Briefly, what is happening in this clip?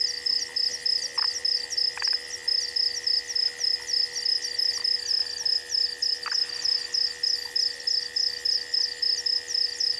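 Night chorus of insects and frogs.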